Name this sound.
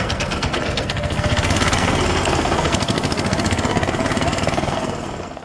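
motorcycle engine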